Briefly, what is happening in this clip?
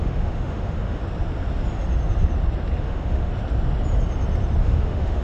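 Steady low rumble of an inland cargo vessel's engine under way.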